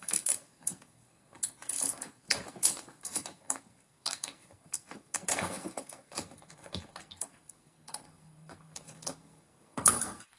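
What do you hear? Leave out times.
Irregular small clicks and scrapes of a hand tool and plastic and metal parts being worked loose around the carburetor of a Stihl 026 chainsaw.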